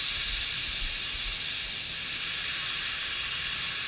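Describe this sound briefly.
Gravity-feed compressed-air spray gun spraying primer.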